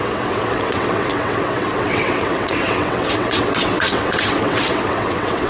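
Light, crisp clicks and rustles of thin dry broom-stick pieces being handled and pressed onto paper: a few scattered ticks, then a quick cluster of them in the second half.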